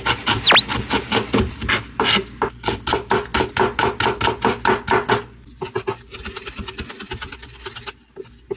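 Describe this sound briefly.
Chef's knife rapidly slicing fresh ginger into thin julienne strips on a wooden cutting board.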